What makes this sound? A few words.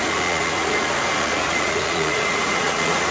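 vacuum cleaner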